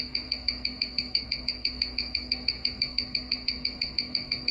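Omega Speedmaster mechanical watch ticking, about six even ticks a second (21,600 beats per hour), picked up by the Weishi No. 1900 timegrapher's microphone stand and played through its speaker. The readout for this beat shows the watch running about 17 seconds a day fast with 252° amplitude.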